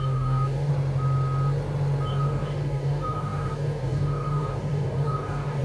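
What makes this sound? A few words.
bulldozer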